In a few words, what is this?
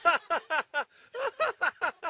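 laughter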